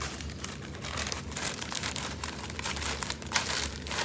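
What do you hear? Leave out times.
Clear plastic bag crinkling and rustling in irregular bursts as clothes are handled and unpacked from it.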